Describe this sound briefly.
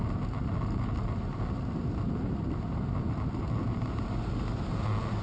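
Steady road and traffic rumble heard from a bicycle's handlebar-mounted camera riding in city traffic.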